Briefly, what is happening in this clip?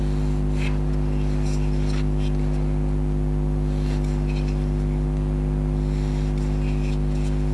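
Short, faint scratches and light taps of a pencil marking guidelines on a carved wooden stick head, heard a few times, over a steady low hum.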